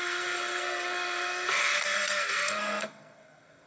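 Fujifilm Instax Mini Link printer feeding out a print: a steady motor whine that shifts in pitch partway through, with a couple of clicks, then cuts off suddenly about three seconds in as the print finishes ejecting.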